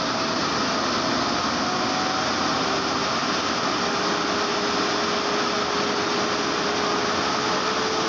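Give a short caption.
Mercedes-Benz OH1626 bus's rear-mounted diesel engine idling steadily.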